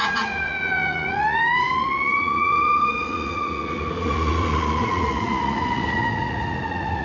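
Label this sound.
fire truck siren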